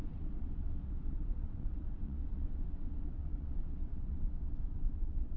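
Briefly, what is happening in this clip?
Steady engine and road rumble inside the cabin of a 2010 Chevrolet Captiva 2.0 VCDi diesel driving at road speed.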